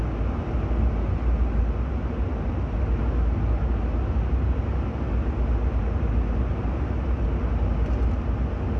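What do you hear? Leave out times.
Airliner cabin noise in flight: a steady, unchanging rumble of engines and rushing air, heaviest in the low end.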